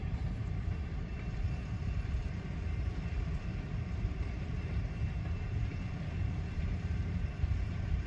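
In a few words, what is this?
train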